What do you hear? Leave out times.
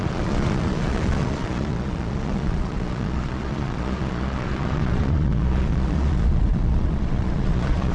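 Sea surf washing against rocks, with wind buffeting the microphone as a low rumble.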